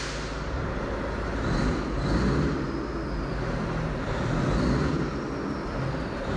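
Steady low rumble of a running engine, with a short hiss right at the start.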